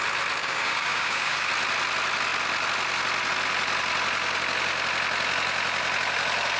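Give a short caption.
Tractor engine running steadily under load while ploughing.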